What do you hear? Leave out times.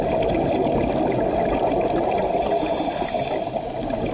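Muffled underwater rushing noise recorded by a GoPro inside its waterproof housing.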